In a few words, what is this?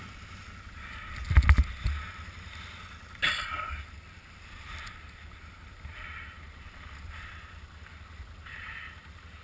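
ATV engine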